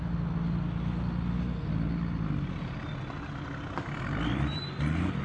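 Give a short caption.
Diesel tractor engines running hard under full load while pulling ploughs at speed, starting with a John Deere 4240's six-cylinder turbo diesel.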